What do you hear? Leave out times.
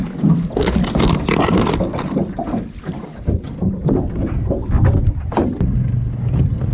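Wind on the microphone and scattered knocks of gear being handled in a flat-bottom boat while a jug line is set.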